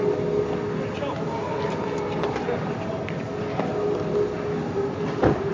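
A steady machine hum with a held tone and scattered small clicks, and one sharp knock about five and a half seconds in.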